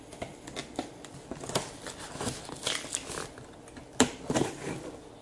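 Knife blade slicing along the taped seam of a cardboard box: irregular scraping and crinkling, with a few sharp snaps in the second half as the blade breaks through.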